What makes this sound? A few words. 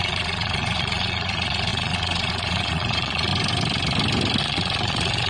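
tractor engine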